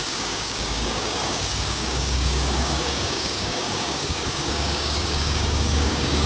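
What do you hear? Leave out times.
Compressed-air gravity-feed spray gun hissing steadily as it sprays lacquer onto a wooden boat hull, in long stretches broken by three short pauses where the spray stops.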